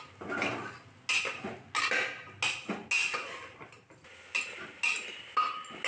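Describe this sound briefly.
A steel spoon knocking and scraping against the inside of a metal pressure cooker while stirring chickpeas and potato chunks into a thick masala.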